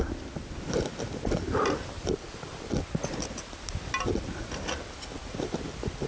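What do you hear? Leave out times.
Irregular crunching footsteps of a mountaineer's boots in snow, with knocks against snowy rock and a few faint clinks of metal gear.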